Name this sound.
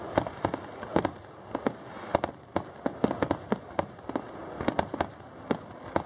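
fireworks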